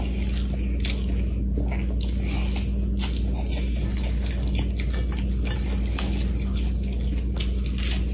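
A person chewing and biting food close to the microphone: many small, irregular crunches and clicks over a steady low hum.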